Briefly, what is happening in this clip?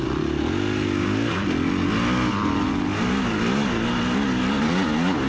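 Dirt bike engine heard up close from an onboard camera, its revs rising and falling over and over under the rider's throttle across sand and up a steep hill climb.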